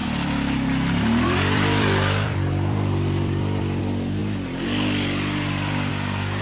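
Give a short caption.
Side-by-side UTV engine running hard in mud, revving up and easing off over and over, so its pitch keeps rising and falling.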